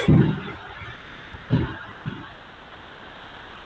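A man coughing: one loud cough just after the start, a second cough about a second and a half later, and a faint short one after it.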